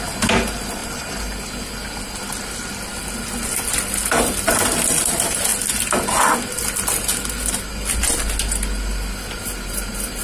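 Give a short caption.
Thick minced-meat and tomato filling poured from a saucepan onto fried aubergine slices in a frying pan. Soft wet sliding and plopping, with a few short knocks of the pot and utensil.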